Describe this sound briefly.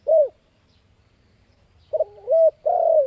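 Spotted dove cooing.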